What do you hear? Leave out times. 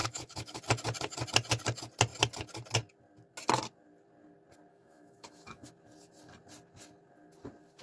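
Kitchen knife chopping carrots on a cutting board: three quick, even runs of knife strokes with pauses between them.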